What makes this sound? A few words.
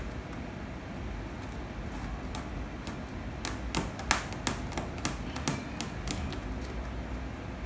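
kitten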